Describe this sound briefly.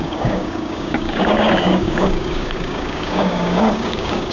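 Carp fishing bite alarm sounding a run in long unbroken tones that break off and resume several times as a fish takes line.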